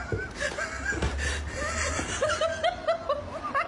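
A person laughing in quick, high-pitched bursts of about four a second, starting a little over a second in, over a low rumble.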